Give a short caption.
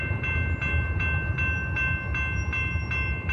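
Railroad grade-crossing warning bells start up and ring rapidly and continuously as the crossing signals activate.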